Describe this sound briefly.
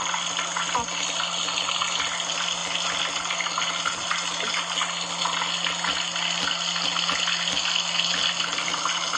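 Steady rain, a dense even hiss of countless small drops with a low steady hum underneath.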